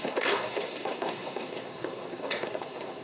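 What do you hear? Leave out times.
Plastic baby activity jumper rattling and clicking in uneven bursts as the baby moves and bounces in it, with a few sharp clicks among the clatter of its plastic parts and toys.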